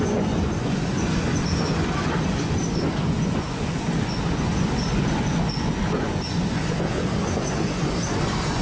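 Running noise of a heritage railway passenger coach on the move, heard at its window: a steady, loud rumble and rattle of wheels on rail, with faint high wheel squeals in the first half.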